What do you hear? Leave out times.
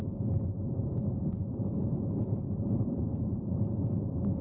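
Airbus A320neo's turbofan engines at takeoff thrust during the takeoff roll, heard inside the cabin beside the engine: a loud, steady roar with a steady hum running through it and faint ticking on top.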